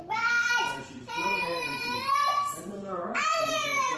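A young girl singing, holding long notes that slide up and down in pitch with short breaks between phrases.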